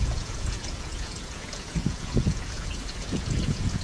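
A man drinking beer from a pint glass, with a couple of faint gulps about two seconds in over a steady low rumble.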